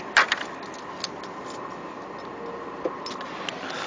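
A few sharp, irregular clicks and light scuffs from walking across asphalt with a handheld camera, the loudest click about half a second in, over a faint steady hum.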